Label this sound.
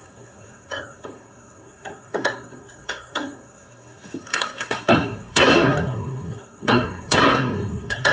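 hammer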